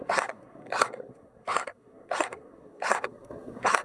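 Footsteps swishing through tall dry grass at a walking pace, six steps about two-thirds of a second apart.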